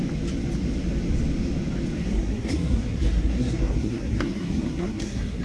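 Cabin noise inside a Boeing 737-800 taxiing: a steady low rumble from the CFM56 engines at idle, with a few light knocks and rattles in the cabin.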